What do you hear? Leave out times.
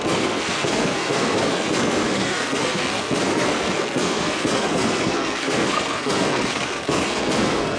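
Professional fireworks display going off in a dense, unbroken barrage of bursts and crackling.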